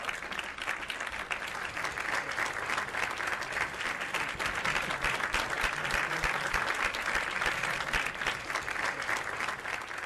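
Crowd applauding: a steady round of many hands clapping that fades away at the very end.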